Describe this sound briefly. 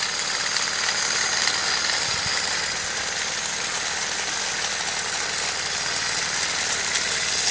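Handmade wooden-stick model engine mechanism running on electric and magnetic drive: a continuous rattling clatter of wooden linkages and parts, with a steady high whine on top.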